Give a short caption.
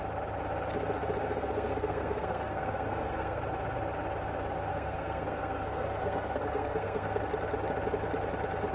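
8mm cine projector running, a steady mechanical whirr and hum with a fine, rapid clatter from the film transport.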